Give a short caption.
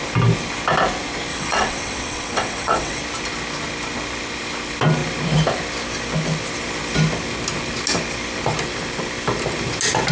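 Metal knocks and clicks as a hot sandwich maker is closed and set on a gas burner.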